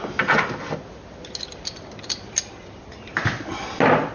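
Handling of a harness crotch belt and its metal fittings: rustling and rubbing, a few light metallic clinks about halfway through, and a sharp knock near the end.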